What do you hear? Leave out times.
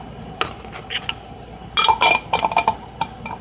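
A utensil clinking and tapping against glass and dishware in a few quick clusters, as peppers are served onto a plate.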